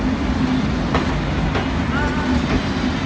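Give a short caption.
Corail passenger coaches rolling past at departure: a steady, loud rumble of wheels on the track, with a scatter of light clicks throughout.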